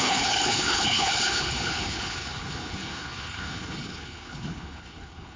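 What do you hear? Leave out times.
Tokyo Metro 13000 series electric train passing close by at speed.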